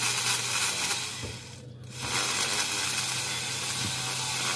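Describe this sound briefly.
Worx WG368E 40V cordless electric chainsaw running with a steady high whir as it cuts into a tree trunk.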